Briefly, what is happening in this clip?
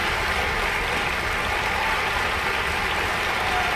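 A concert hall audience applauding: a brief hush.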